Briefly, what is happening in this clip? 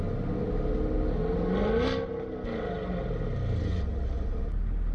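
Stock exhaust of a 2017 Camaro 1SS's 6.2-litre LT1 V8, heard right at the tailpipe while driving.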